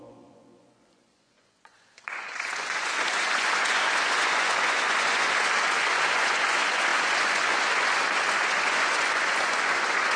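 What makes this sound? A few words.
applause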